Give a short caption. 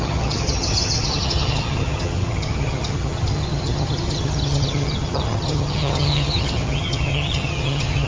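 Several songbirds singing over a low steady rumble.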